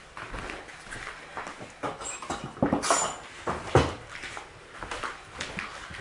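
Indian pariah dog making dog sounds as it greets a person on coming out of its crate, amid irregular knocks and scuffs, the sharpest about three and four seconds in.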